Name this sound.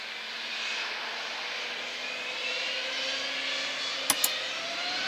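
jet engine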